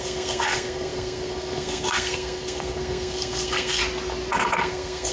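Knife cutting a lime into wedges on a cutting board: a few soft, separate cuts and taps, then a quick run of them near the end. A faint steady hum lies underneath.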